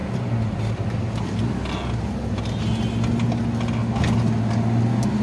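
Vehicle engine running steadily at low speed through street traffic, with a short sharp knock about four seconds in.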